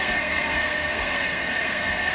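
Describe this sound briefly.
Excavator-mounted hydraulic vibratory pile hammer running as it drives a pile.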